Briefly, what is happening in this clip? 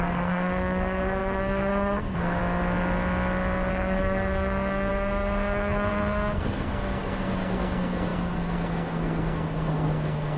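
Yamaha MT-09's inline-three engine accelerating hard.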